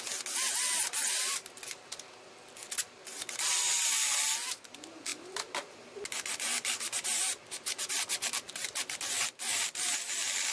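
Ryobi cordless drill boring into a broken screw in an outboard powerhead through a drill guide, run in bursts that start and stop, with the bit grinding through the metal and a wavering whine near the start and again about four seconds in. The hole is being stepped up to a bigger bit, leaving the screw's walls very thin.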